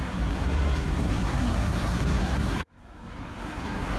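Steady road-traffic rumble of a city street. It cuts out abruptly about three seconds in and fades back up.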